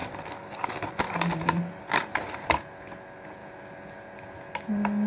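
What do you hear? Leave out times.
Handling of earphone packaging: a plastic bag and cardboard box rustling and crinkling, with scattered small clicks as wired earphones and their cable are pulled out.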